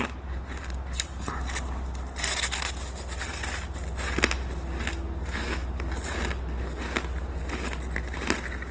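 Packed shaved ice being bitten and chewed close up: a run of crisp crunches, with a dense burst of crunching about two seconds in.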